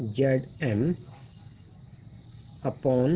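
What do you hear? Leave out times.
A steady high-pitched chorus of crickets.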